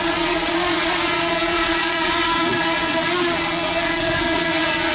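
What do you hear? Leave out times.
K911 quadcopter drone's propellers whirring steadily as it hovers, the pitch wavering slightly a few times.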